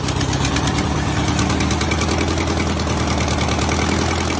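Detroit Diesel two-stroke V engine running steadily on a stand, with a loud, even, rapid beat of firing pulses.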